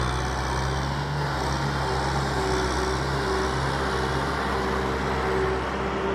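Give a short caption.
Diesel engine of a Kubota M6040SU tractor running steadily under load as it hauls a trailer of rice sacks through deep mud.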